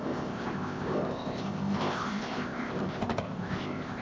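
Turbocharged rallycross supercar engines at race speed, revving up and down through gear changes, with one sharp crack about three seconds in.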